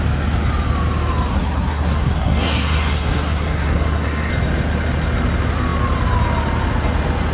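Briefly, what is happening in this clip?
Steady diesel engine rumble of a trailer-mounted concrete pump. A faint siren wails down.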